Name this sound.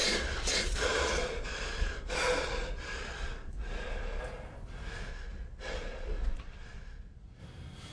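breathing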